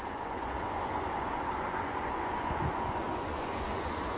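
Distant jet engines of a taxiing Boeing E-4B (747-200), its four CF6-50 turbofans: a steady rush with a humming whine over a low rumble. It swells a little about halfway through and eases off toward the end.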